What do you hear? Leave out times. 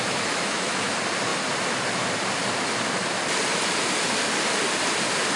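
Small waterfall on a mountain stream rushing steadily over boulders.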